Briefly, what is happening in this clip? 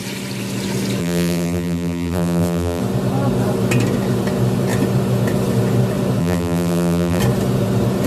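Liquid poured into a hot stainless pot of browned pigs' feet, building into a steady sizzling rush, over a constant low electrical hum.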